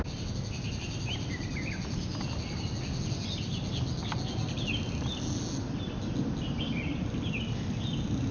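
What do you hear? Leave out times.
Insects droning steadily.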